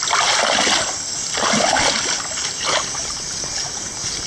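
Bare feet wading through shallow water, a few splashing steps in the first three seconds, then quieter.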